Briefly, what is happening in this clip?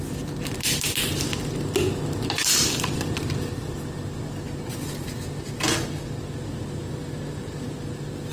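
Thin clear plastic food tray crackling and clicking as it is handled and a mooncake is tipped out of it onto a metal knife blade.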